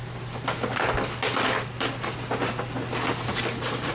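Cardboard shipping box being handled and its flaps opened: scattered, irregular rustles, scrapes and light clicks of cardboard.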